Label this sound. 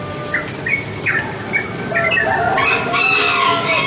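rooster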